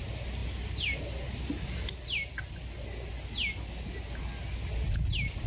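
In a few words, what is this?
bird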